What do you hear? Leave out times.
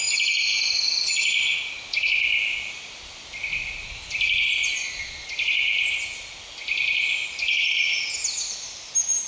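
Woodland songbirds singing.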